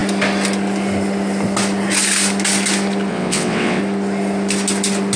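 Scattered light clicks and short crinkling rustles of hands handling marinated pork ribs, over a steady low hum.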